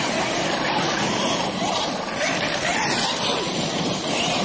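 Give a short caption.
Electric RC off-road trucks being driven over loose ground, giving a steady rough noise of tyres and motors.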